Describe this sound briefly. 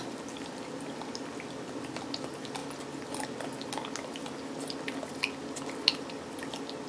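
Boxer dog licking and smacking peanut butter off a metal spoon: faint, irregular wet mouth clicks and smacks, a few of them louder.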